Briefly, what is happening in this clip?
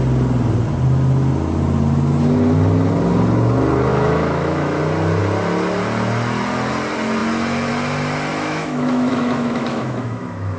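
392 HEMI 6.4-litre V8 in a Jeep Wrangler running under load on a chassis dyno.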